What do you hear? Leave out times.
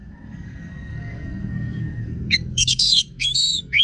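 Orange-headed thrush singing.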